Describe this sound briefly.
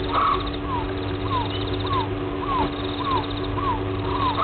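Night-time animal calls.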